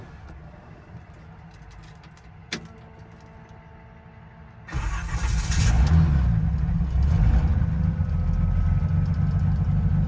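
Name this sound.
truck engine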